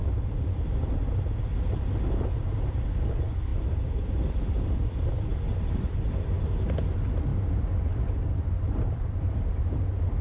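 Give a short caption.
Wind buffeting the microphone of a road bike's handlebar camera while riding at race speed in a pack: a loud, steady low rumble.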